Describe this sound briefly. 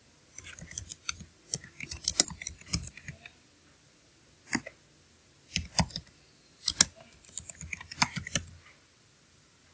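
Typing on a computer keyboard: runs of quick key clicks with short pauses between them.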